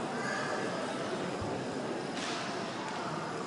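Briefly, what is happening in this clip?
Indistinct voices echoing in a large hall over a steady clattering haze of toppling dominoes.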